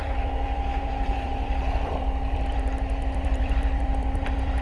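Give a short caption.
Underwater sound around feeding killer whales: a steady low hum and rumble, as of a boat engine carried through the water.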